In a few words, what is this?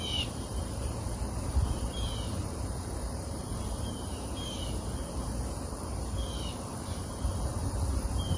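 wind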